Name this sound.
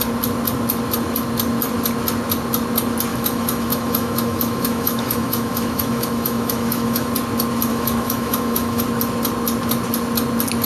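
ticking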